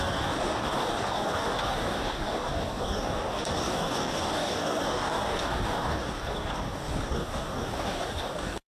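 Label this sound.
sea waves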